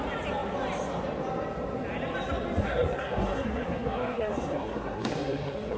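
Indistinct voices talking in a large sports hall, with a few dull thumps around the middle.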